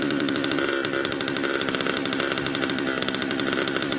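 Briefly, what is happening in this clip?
Two-stroke engine of a large-scale gas RC buggy idling steadily.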